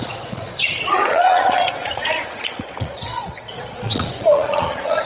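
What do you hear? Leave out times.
Basketball being dribbled on a hardwood court, with players and onlookers calling out now and then, echoing in a large gym.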